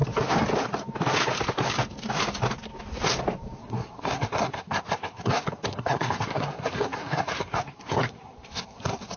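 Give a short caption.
Hand brush and dustpan sweeping spilled litter, droppings and food crumbs out of a plastic rat-cage tray: irregular scraping and rustling broken by small clattering knocks.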